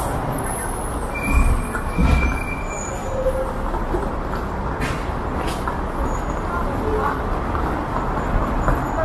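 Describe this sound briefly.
Busy city street sound.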